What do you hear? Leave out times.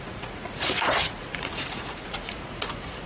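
Paper planner pages being flipped and handled, with a series of sharp clicks and taps as a plastic ruler bookmark is pressed and snapped onto the metal rings of the ring binder.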